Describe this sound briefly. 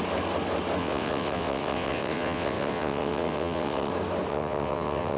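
Grain auger unloading mixed chicken feed into a wooden feeder, its drive engine running steadily under a continuous rattling hiss of grain pouring down the spout.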